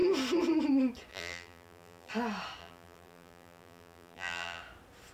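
A person's drawn-out wordless voiced groan for about a second, then a short falling vocal sound and breathy gasps and sighs.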